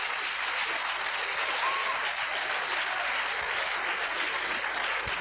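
Live audience applauding steadily after a comedian's punchline, with dense clapping from many people that begins to thin near the end.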